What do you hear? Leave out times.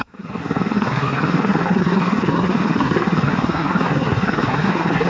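AH-64E Apache attack helicopter's rotors and turbine engines running steadily as it lifts off and hovers low.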